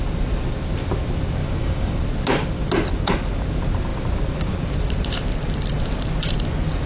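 A small quail egg is knocked three times in quick succession against a hard edge to crack the shell. A few seconds later come light crackling clicks as fingers pull the shell apart.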